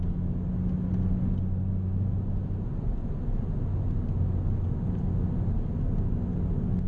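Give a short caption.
Cabin sound of a Honda Civic Type R EP3 at a steady cruise: a steady low hum from its four-cylinder engine and HKS exhaust line over road and tyre noise.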